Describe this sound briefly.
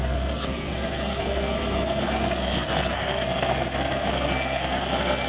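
Yanmar four-cylinder diesel engine of a Takeuchi TL150 tracked skid steer running steadily.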